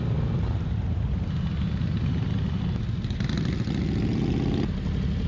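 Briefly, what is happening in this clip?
Several motorcycle engines running as a group of bikes rolls past one by one.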